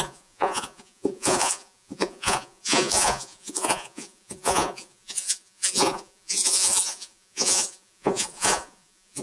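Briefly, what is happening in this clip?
Whole spices (cinnamon stick, cloves, allspice berries and cardamom pods) being crushed with a wooden pestle in a ridged ceramic mortar: a run of sharp, irregular crunches and cracks that eases into softer grinding.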